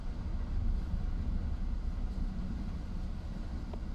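Steady low rumble of a vehicle driving, heard from inside the cabin: engine and tyre noise on the road.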